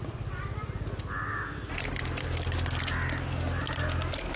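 Rapid light clicks and scrapes, from about one and a half seconds in, of thick curd being poured and scraped out of a steel bowl onto the brinjal in a large metal pot. A crow caws about a second in.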